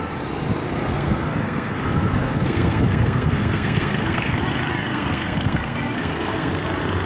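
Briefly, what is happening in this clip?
Road traffic on a wide city avenue: cars, a box truck and motorcycles passing, the noise swelling and easing as each vehicle goes by.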